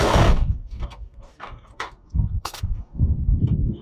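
Impact wrench driving a 13 mm socket on a long extension and U-joint to break loose a horizontal engine motor mount bolt, running in short bursts, with a few sharp metallic clicks in between.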